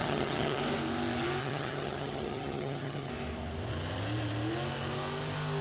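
Two drag-racing cars launching side by side and running down the strip at full throttle. Their engine notes rise, drop back about one and a half to two and a half seconds in, then rise again.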